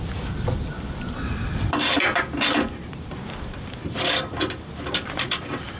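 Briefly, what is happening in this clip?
Hand socket ratchet clicking in short, uneven strokes, tightening the winch's mounting bolts up through the bottom of the winch plate.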